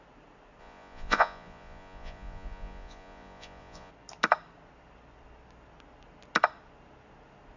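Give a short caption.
About nine sharp clicks, singly and in quick pairs, of moves being played in a fast online chess game on a computer.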